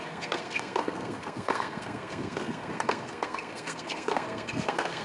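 Tennis balls struck by racquets and bouncing on a hard court during a practice rally: irregular sharp pops, one to three a second.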